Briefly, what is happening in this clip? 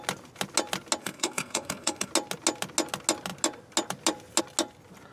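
Socket ratchet clicking on the 13 mm nut of a Land Rover Freelander starter motor's main cable terminal.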